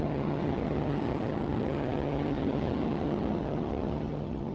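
Ocean surf washing up onto a sandy beach: a steady rushing wash, with wind rumbling on the microphone.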